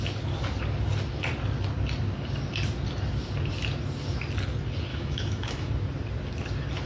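A person chewing and biting food close to the microphone: soft, irregular wet mouth clicks and smacks, over a low steady hum.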